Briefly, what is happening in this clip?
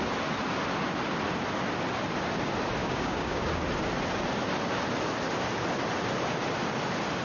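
Ocean surf washing ashore.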